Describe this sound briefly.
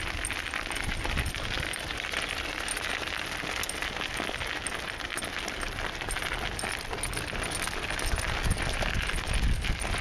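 Bicycle rolling along a gravel path with wind rumbling on the microphone, and small metallic jingles and clicks from the dog's harness ring and lead clip as the dog runs alongside.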